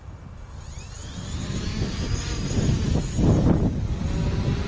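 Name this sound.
drone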